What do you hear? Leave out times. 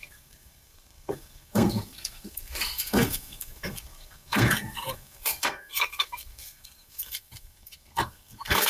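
Hand hammer striking steel on a car's front steering knuckle and ball joint while the ball-joint pinch bolt is knocked out: a series of sharp, irregularly spaced metallic knocks with small clinks between them.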